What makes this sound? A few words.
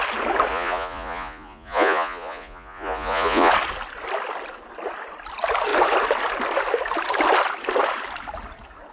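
sea waves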